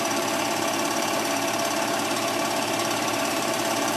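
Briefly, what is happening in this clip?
Film projector running.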